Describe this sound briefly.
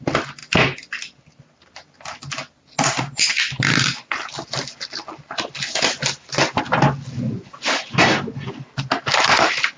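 Trading-card pack wrappers being torn open and crinkled by hand, with cards shuffled, in a run of short, irregular rips and rustles.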